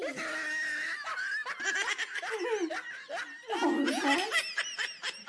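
People laughing, a man and a woman, breaking into quick, short giggles in the last second or so.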